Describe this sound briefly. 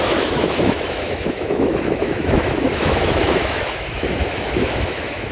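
Small sea waves washing onto a sandy beach.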